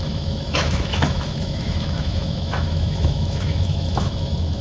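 Gloved hands shredding a tender smoked pork butt in its juices in a foil pan: faint wet tearing and squishing with a few short soft crackles, the sharpest about a second in. A faint steady high-pitched hum runs underneath.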